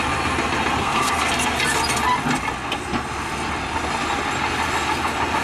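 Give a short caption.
Heavy diesel earthmoving machinery, bulldozers and dump trucks, running steadily.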